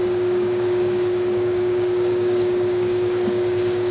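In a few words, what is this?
hum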